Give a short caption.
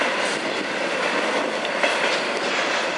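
Double-stack intermodal freight train's well cars rolling past at speed: a steady rumble of steel wheels on rail, with a continual clattering clickety-clack.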